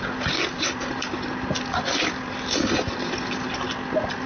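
Close-miked wet eating sounds: irregular smacks and squelches as a large, soft lamb brain in chili sauce is bitten and chewed, the meat very tender. A faint steady hum runs underneath.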